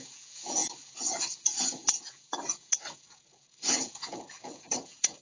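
Metal spatula scraping and clanking against a metal kadhai while a thick spice paste is stirred and fried in oil. The strokes are irregular, with a few sharp clinks.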